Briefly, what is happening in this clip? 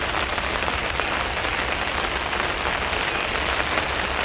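Steady rain falling on a hunting ground blind, a dense, even patter of drops.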